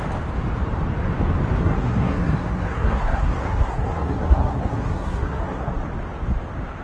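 Jet engines of a departing Boeing 787-10 airliner, a steady rumble mixed with wind buffeting the microphone, fading over the last second or so.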